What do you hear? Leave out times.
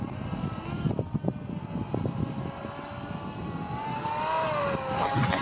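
Electric motor and propeller of an RC microlight trike whining, its pitch wavering and the sound growing louder as the model flies in low.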